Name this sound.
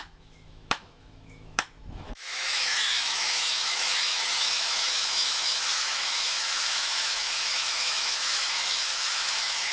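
angle grinder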